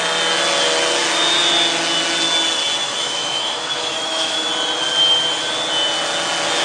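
Align M480L multirotor drone in flight, its electric motors and propellers giving a steady buzzing hum whose pitch drifts slightly as it manoeuvres.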